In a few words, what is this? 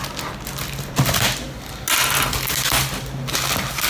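plastic wrapping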